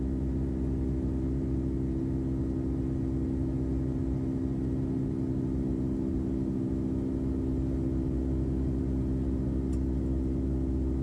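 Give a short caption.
Boeing 757-200 jet engines and airflow heard from inside the passenger cabin: a loud, steady drone built of several low tones.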